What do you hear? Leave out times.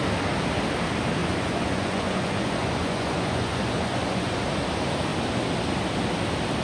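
Steady rush of a rocky mountain stream, Zarı Çayı, flowing through the canyon.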